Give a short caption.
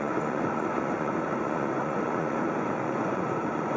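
Steady cabin noise of a Boeing 737 in flight: the whoosh of air over the fuselage and the drone of its CFM56 jet engines, heard from a window seat, with a few faint steady tones running through it.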